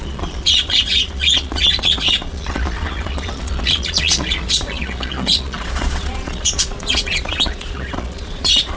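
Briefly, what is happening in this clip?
A colony of budgerigars chirping and chattering loudly, in repeated bursts of sharp chirps and squawks.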